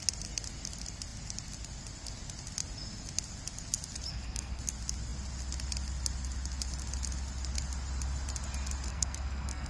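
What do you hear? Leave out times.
Stick-and-branch wood fire in a steel fire ring crackling.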